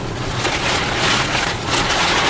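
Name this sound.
tissue paper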